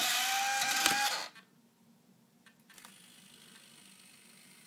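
Model jet's retractable nose landing gear and gear doors cycling shut: a loud mechanical whir with a steady whine for about a second and a half, stopping abruptly. From about three seconds in, a faint steady buzz remains from a servo that should be under no load, which the owner cannot yet explain.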